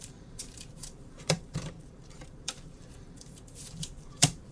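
Trading cards being handled between pack pulls: faint rustling and light ticks, with two sharp clicks, one just under one and a half seconds in and one near the end.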